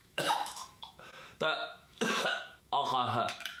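A man gagging and retching in several short bursts after tasting wet dog food, followed by speech.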